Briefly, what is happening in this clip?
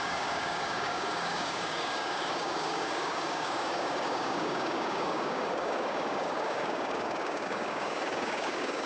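Eurocopter EC120 Colibri helicopter running on the ground with its main rotor turning: a steady turbine whine and rotor noise that holds at an even level throughout.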